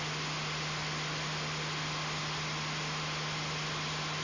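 Fire engine's engine running steadily close by to drive its pump for the hoses, a loud, unchanging drone with a constant low hum under a wide hiss.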